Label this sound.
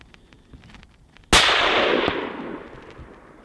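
rifle shot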